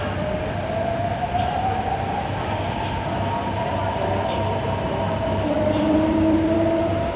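Metro train running, heard from inside the carriage: a steady low rumble with a faint whine that rises slowly in pitch over the first couple of seconds, then holds.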